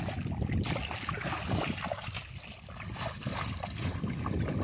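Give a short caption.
Feet wading through shallow muddy water, with irregular sloshing as she steps, over wind rumbling on the microphone.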